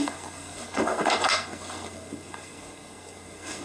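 A few quick clicks and clatters about a second in, as a cut-out letter of a moveable alphabet is lifted out of its wooden compartment box, knocking against the box and the other letters.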